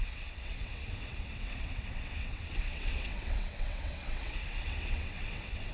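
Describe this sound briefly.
Wind rumbling on the microphone of a kiteboarder's action camera, over the hiss of the board planing across choppy water.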